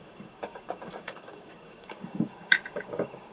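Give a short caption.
Scattered small clicks and taps of hands handling small craft parts, a pink amulet piece and a small metal bolt, on a wooden workbench.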